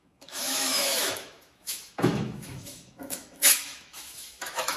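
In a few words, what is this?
drill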